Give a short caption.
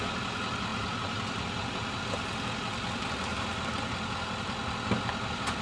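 A pickup-based roll-off bin truck's engine running steadily, under a constant wash of outdoor noise.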